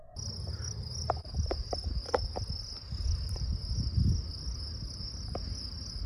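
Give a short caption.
Crickets chirping steadily on a summer night.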